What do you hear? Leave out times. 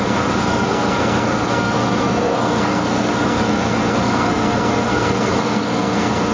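11-station rollformer running steadily as an aluminum hurricane panel feeds through its forming rolls: a constant mechanical drone with several steady humming tones.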